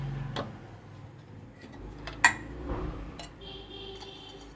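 A few sharp metallic clinks and ticks of steel kitchen utensils, the loudest about two and a half seconds in, with a short high-pitched tone near the end.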